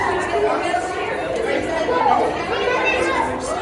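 Indistinct chatter of several visitors' voices, reverberating in a large indoor hall.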